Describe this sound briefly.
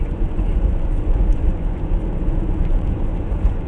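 A car driving at steady speed, heard from inside the cabin: a continuous low rumble of engine and tyre noise on the road surface.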